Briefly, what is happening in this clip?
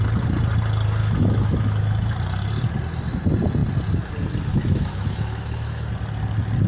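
Engine of a Nissan Terrano off-roader on 40-inch tyres running steadily at low revs as it crawls through mud.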